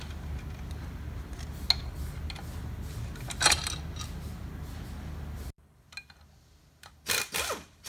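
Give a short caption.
Metal clicks, clinks and scrapes of hand tools and bolts on a BMW HP4 race engine's cylinder head as it is unbolted.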